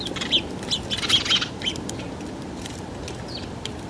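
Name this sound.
house sparrow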